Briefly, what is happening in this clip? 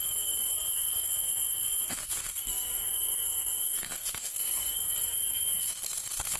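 Steady, high-pitched chirring of night insects, with a few short handling noises.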